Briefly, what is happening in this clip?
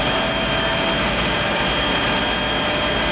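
Fire-truck engines and pumps running hard and steadily: a broad rush of noise with a few steady whining tones on top.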